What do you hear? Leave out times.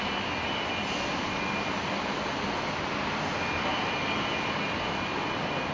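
Steady industrial noise of a shipyard building hall: machinery rumble and hiss with faint intermittent high tones.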